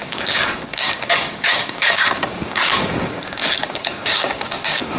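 Ratchet wrench clicking in quick, uneven strokes, about three or four clicks a second, as it loosens the 12 mm bolts holding a Yamaha 90 outboard's upper water pump housing.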